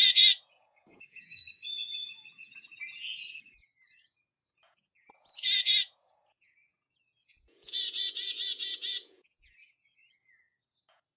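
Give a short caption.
Black-capped chickadees calling: several harsh, buzzy 'dee' notes of the chick-a-dee call, and clear whistled two-note 'fee-bee' songs, a higher note dropping to a lower one, repeated a number of times.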